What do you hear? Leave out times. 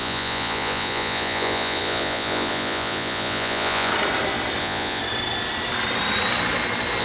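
Radio-controlled model helicopter in flight: a steady high-pitched whine from its motor and rotor drive over a rushing of the rotor blades.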